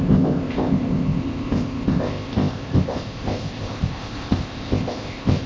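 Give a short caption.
Mumbai Western Railway suburban electric local train rolling along the platform.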